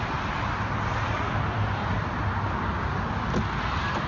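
Fiat 500 Abarth's turbocharged four-cylinder idling steadily, heard from behind at the exhaust tips. A single sharp click comes about three and a half seconds in, and near the end a car's door-open chime starts beeping.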